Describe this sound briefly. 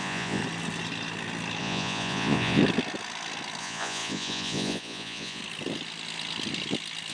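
Piper light aircraft taxiing at low power: the Seneca's twin piston engines and propellers hum steadily, with gusts of wind thumping on the microphone.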